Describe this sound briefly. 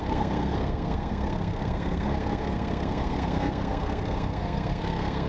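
Go-kart engine running continuously under race load, heard from on board the kart, its pitch rising and falling a little as the driver accelerates and lifts through the corners.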